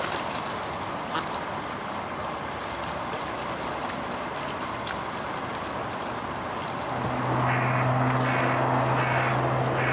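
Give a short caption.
Canada geese honking several times.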